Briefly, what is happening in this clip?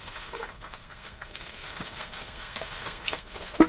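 Plastic wrapping crinkling and rustling, with cardboard scraping, as a benchtop jointer-planer is unpacked.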